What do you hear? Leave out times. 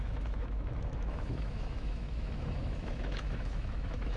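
Wind buffeting the microphone of a camera riding along on a mountain bike, a loud steady rumble, with the rattle and small knocks of the bike running over rough trail.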